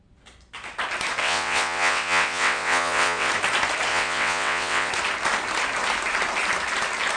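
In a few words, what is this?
audience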